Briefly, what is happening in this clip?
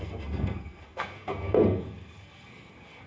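Wooden scraping and rattling as a homemade lift-up, slide-in cabinet door is worked open and shut.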